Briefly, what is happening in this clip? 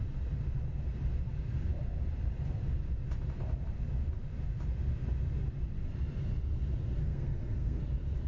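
Steady low rumble inside the cabin of a moving Shinkansen bullet train, with a few faint clicks.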